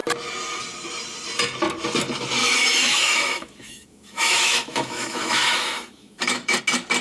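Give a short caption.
Aluminium fence face of a bandsaw rip fence being slid and repositioned on its fence body: metal scraping along metal in several long slides, with sharp clicks and knocks between them.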